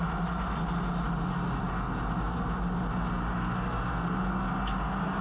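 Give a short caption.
1968 MGB GT race car's 1.8-litre B-series four-cylinder engine running hard at a fairly steady pitch under racing load.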